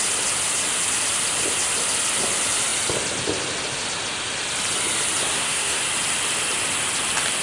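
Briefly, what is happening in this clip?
Large red Bengal fire pot burning with a steady hiss, with a few short pops.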